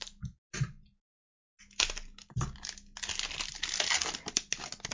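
Wrapper of a football trading-card pack being torn open and crinkled by hand: a few short rustles, then, after a brief pause, steady crinkling from about two seconds in.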